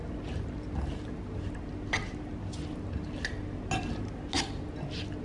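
A metal spoon stirring a quinoa, chicken and vegetable salad in a bowl, with about five sharp clinks of spoon against bowl in the second half.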